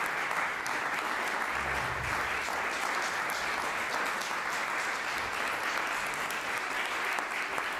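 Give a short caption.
A brief hush.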